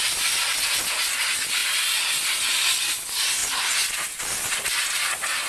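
Compressed-air blow gun hissing steadily as it blasts dirt out of a car's air-con condenser and radiator fins, dipping briefly a couple of times midway.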